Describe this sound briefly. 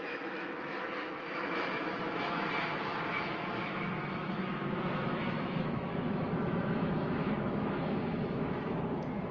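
Boeing 747-400F freighter's four Rolls-Royce RB211 turbofans running at taxi power as it moves off after landing: a steady jet roar with a high whine that slowly falls in pitch.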